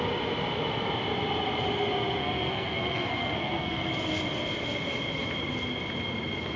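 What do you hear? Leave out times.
MRT train's electric traction motors whining over the rumble of the wheels, the whine falling steadily in pitch as the train brakes into the station, with two steady high tones above it.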